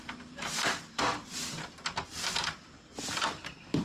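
A door being opened: a couple of sharp latch clicks among scuffing and rustling.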